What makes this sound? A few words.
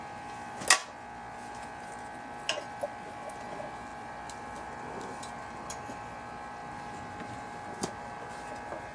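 ratchet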